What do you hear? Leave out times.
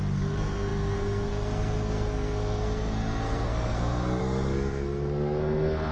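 Sport motorcycle engine heard from on the bike at speed, with wind noise on the microphone.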